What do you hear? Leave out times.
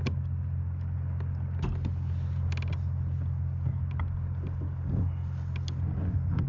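Fishing tackle and kayak fittings being handled: irregular clicks and knocks over a steady low hum.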